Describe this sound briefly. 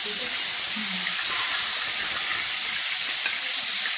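Fish fillet shallow-frying in hot oil in a pan, a steady sizzle.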